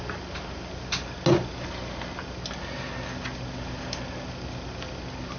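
Small metal engine parts handled by hand: a few faint ticks and one sharp click about a second in, over a low steady hum.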